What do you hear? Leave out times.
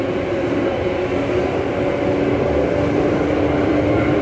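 Hankyu subway train car with GTO VVVF inverter control, heard from inside the car: steady running rumble of wheels on rail, with the inverter's motor whine.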